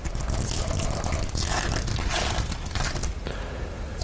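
Foil wrapper of a baseball card pack being torn open by hand, with crinkling. There are several rips, the loudest about a second in and again around two seconds in, then a few smaller crackles.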